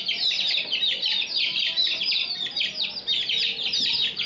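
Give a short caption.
Many chicken chicks peeping at once.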